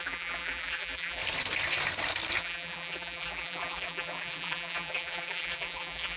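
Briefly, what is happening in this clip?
Pre-braised (ungkep) chicken pieces deep-frying in a wok of hot oil. The bubbling oil gives a steady crackling sizzle.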